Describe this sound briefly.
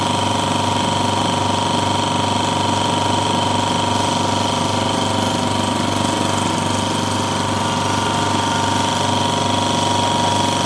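Vacuum pump running steadily, drawing suction through a Büchner funnel filtration: a low buzzing hum with a steady high whine over it.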